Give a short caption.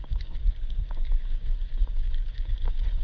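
Mountain bike being ridden over a rough dirt singletrack, heard from a rider-mounted camera: a constant, uneven low rumble and buffeting with scattered rattles and clicks from the bike jolting over the bumps.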